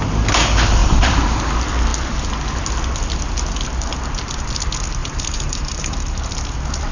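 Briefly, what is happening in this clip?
Steady rain falling on wet pavement.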